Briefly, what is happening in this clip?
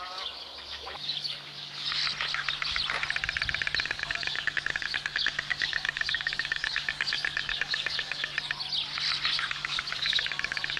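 White storks clattering their bills at the nest, the greeting display: a rapid, even run of clicks in two long bouts.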